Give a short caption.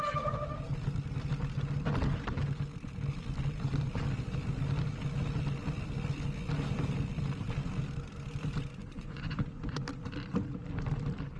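Mountain bike riding a dirt singletrack, heard from a camera mounted on the bike: a steady rumble of knobby tyres and wind.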